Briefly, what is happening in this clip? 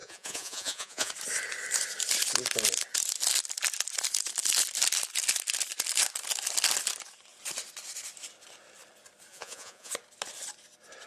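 A plastic trading-card pack wrapper being torn open and crinkled.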